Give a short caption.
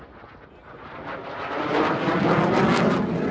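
Boeing F-15QA twin-engine fighter jet, with General Electric F110 turbofans, flying display passes.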